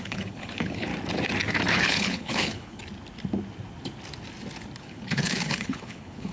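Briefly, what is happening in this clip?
A wheeled cooler loaded with water is pulled across asphalt, its wheels rumbling and scraping in two long spells.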